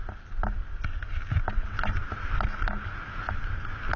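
Skis running downhill through soft snow, a steady rushing hiss with frequent irregular sharp knocks and clatters.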